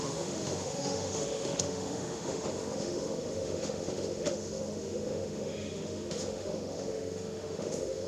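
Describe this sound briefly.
A steady low mechanical hum, like a motor running, with people's voices in the background.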